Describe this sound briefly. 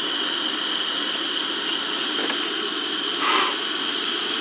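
Steady hiss with two continuous high-pitched tones, and a few faint clicks.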